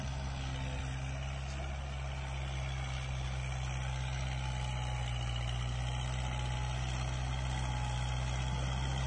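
Kubota MU4501 tractor's four-cylinder diesel engine running steadily under load while pulling a plough through the soil.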